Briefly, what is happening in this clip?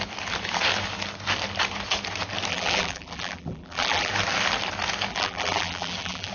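Plastic courier mailer bag crinkling in irregular crackles as it is cut open with scissors and pulled apart by hand.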